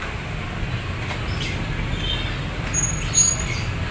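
A few short, high bird chirps over a steady low background rumble; the brightest chirp comes about three seconds in.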